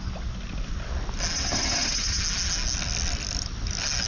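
Fishing reel ratcheting in a fast run of fine clicks while a hooked chinook salmon pulls on the line, starting about one and a half seconds in, breaking off briefly and picking up again near the end.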